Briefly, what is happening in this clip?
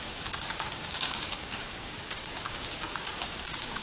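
Fast typing on a MacBook laptop keyboard: a dense run of light key clicks.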